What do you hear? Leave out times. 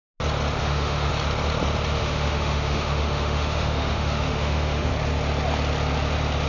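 Ferrari V8 engine idling and running at walking pace with a steady low note.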